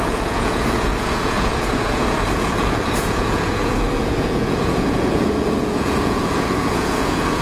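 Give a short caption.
Vehicle cabin at highway speed.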